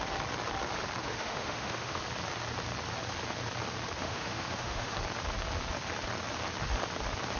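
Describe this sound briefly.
Steady rainfall, an even hiss of drops that keeps up without a break.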